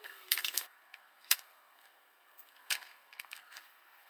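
Helinox Chair One camp chair being unpacked and put together: a handful of sharp snaps and clicks spread over a few seconds, from the pole frame and seat fabric, with fabric rustling between them.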